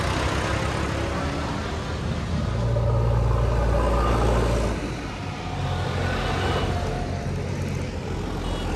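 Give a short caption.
Diesel engines of an Eicher 485 and a Mahindra 275 DI XP Plus tractor running as the tractors drive past one after another, towing trolleys.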